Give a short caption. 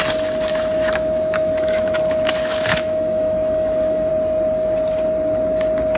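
Blister sealing machine running: a steady high hum over a mechanical noise bed.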